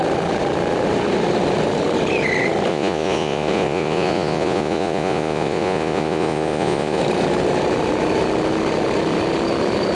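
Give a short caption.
Go-kart engines running under the driver, the pitch rising and falling with the throttle through the corners. Short tyre squeals come now and then.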